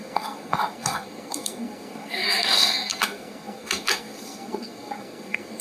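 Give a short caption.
Computer mouse and keyboard clicks: about a dozen sharp, irregularly spaced clicks.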